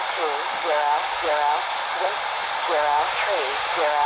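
Aviation weather broadcast voice reading out words through a handheld airband receiver's speaker, over steady radio hiss.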